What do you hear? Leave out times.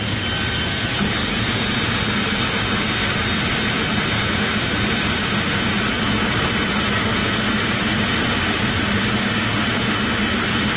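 Cordless drill turning a 3-inch hole saw at low speed as it cuts into the thin plastic wall of a storage tub: a steady whirring grind that grows gradually louder.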